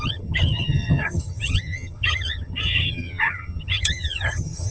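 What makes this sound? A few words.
coyote call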